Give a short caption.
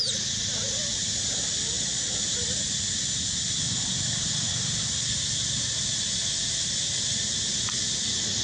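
Outdoor ambience: a steady high hiss.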